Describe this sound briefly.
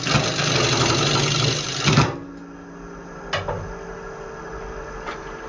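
Wood lathe running with a steady motor hum while a gouge cuts a spinning cedar bowl blank.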